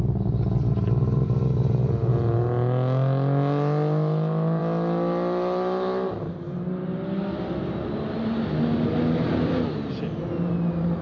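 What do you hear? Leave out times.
Heavily street-ported, turbocharged Mazda RX-7 rotary engine, untuned, pulling hard.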